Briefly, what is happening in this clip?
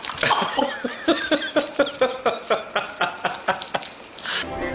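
Puppy lapping and slurping food from a saucer.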